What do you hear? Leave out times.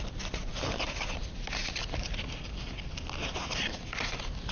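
Velcro hook-and-loop fasteners ripping apart again and again as paper hearts are pulled off a cloth board: a string of short tearing rips.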